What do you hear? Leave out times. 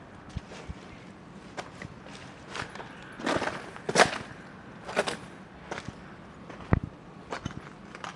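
Footsteps picking over rubble and scattered debris: irregular crunches and knocks with no steady rhythm.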